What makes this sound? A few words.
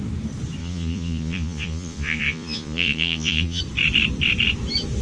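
birds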